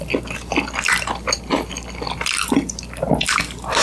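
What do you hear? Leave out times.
Close-miked chewing of a toasted bread sandwich with egg and sausage: many small wet clicks and crackles of the mouth at work.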